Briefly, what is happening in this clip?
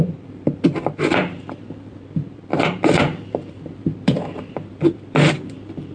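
Kitchen knife cutting raw sweet potato on a wooden cutting board.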